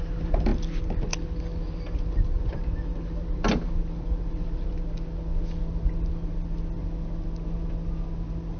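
A motor hums steadily at a low, even pitch, with a few short clicks, the sharpest about three and a half seconds in.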